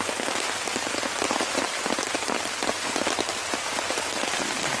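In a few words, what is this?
rain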